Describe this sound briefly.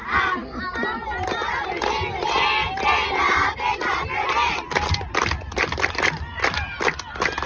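A group of young girls shouting a cheer together.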